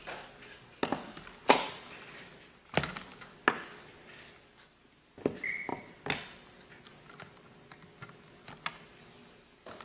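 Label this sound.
handling noise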